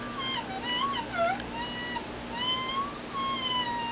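Sine test tone from a signal generator, heard through a PAiA vocoder and audio amp, its pitch swept by hand up and down. It dips lower about one and a half seconds in, then rises and falls again near the end, with faint overtones above it. The sweep is a test of whether the vocoder's input 1 level overloads.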